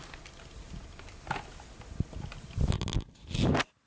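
Rustling and rubbing of a plush toy dog's fur as it is handled right against the microphone, with a small knock and then two loud scuffing bursts that cut off suddenly.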